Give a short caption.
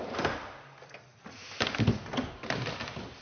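Skateboard riding a wooden mini ramp: the wheels roll on the plywood, with several sharp hollow knocks and slaps as the board and feet hit the ramp. At one point the board gets away after a bailed trick.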